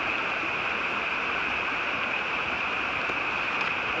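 Steady rushing of a shallow river's current over riffles, an even hiss with no distinct events.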